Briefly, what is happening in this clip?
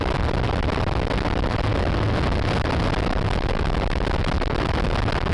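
Helicopter cabin noise in flight: the steady engine and rotor roar mixed with wind buffeting the microphone through the open door, so loud that it overloads the recording.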